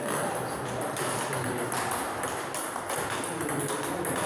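Table tennis rally: the ball clicking sharply off the rubber bats and bouncing on the Donic table, a quick, uneven string of hits.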